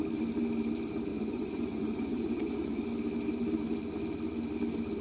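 Homemade Bedini motor-generator built from a brushed fan motor, running steadily with an even hum and fainter high whining tones above it.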